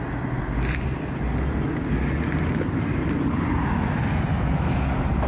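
Steady wind rumble on the phone microphone while riding a bicycle, with road noise underneath.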